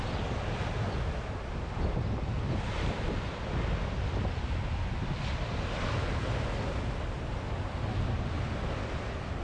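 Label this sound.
sea waves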